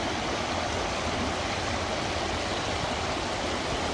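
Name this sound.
stream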